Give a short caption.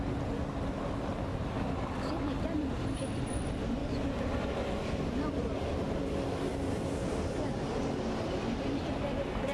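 Steady street traffic noise with a low rumble, with faint indistinct voices mixed in.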